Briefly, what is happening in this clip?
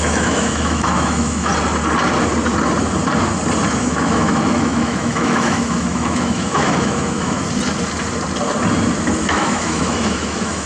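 Hydraulic excavator's diesel engine running steadily while its bucket dumps rock and dirt into a steel dump-truck bed.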